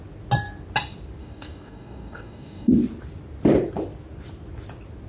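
A metal spoon clinks twice against a ceramic bowl with a brief ring, then two louder, duller knocks as it is set down in the bowl, among faint small mouth ticks from eating.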